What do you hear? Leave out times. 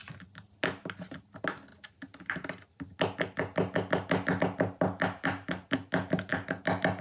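Silicone pop-it fidget toys being pressed bubble by bubble with the fingertips, making a string of short pops.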